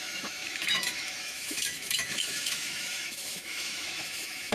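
Iron railway wagon coupling gear, with its links and chains, being handled by hand: a few sharp metallic clinks, then one heavy clank near the end.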